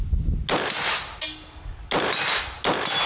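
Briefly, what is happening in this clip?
Rapid semi-automatic fire from a 5.56 IWI Zion-15 AR-15 fitted with a VG6 Gamma muzzle brake.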